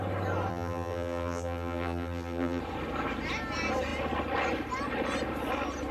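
Twin Wright R-2600 radial engines of a North American B-25J Mitchell droning steadily during a flypast, with people talking over it in the second half.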